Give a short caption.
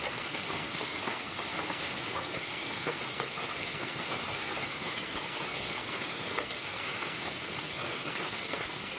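Hailstorm: hailstones and heavy rain pelting down, a dense steady hiss peppered with small ticks of stones striking.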